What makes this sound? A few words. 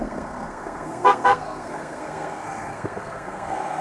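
car horn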